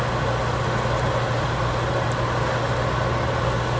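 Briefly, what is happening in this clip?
Steady rush of a tabletop barbecue grill's overhead ventilation hood fan drawing air, with a low hum.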